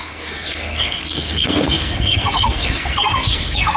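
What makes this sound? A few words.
bird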